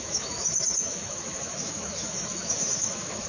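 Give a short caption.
A steady high insect drone.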